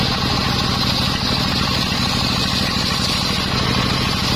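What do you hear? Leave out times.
Homemade engine-driven circular saw bench ripping jowar wood boards into planks: a steady engine drone under the blade cutting through the wood.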